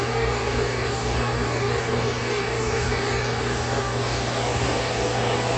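Commercial Chef 600-watt microwave oven running at full power: a steady low hum with an even whir that does not change.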